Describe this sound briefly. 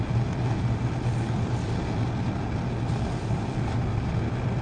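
Steady low rumble and hiss of a commercial gas range burner running at full flame, with a few light clicks as metal tongs turn the charring pepper on the grate.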